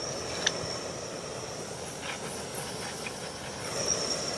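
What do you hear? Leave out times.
Insects droning in a steady high tone over a faint, even hiss from a handheld propane torch melting grass-tree resin.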